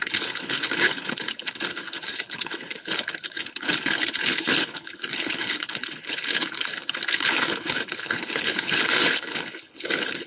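Plastic bag crinkling and rustling as it is cut and pulled open with a small unboxing knife, with many small irregular crackles and a sharper snap about four and a half seconds in.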